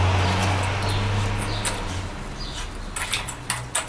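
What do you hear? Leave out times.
Bicycle bottom-bracket parts and tools being handled.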